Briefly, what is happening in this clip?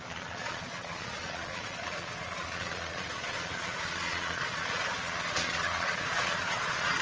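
Portable drum concrete mixer running steadily.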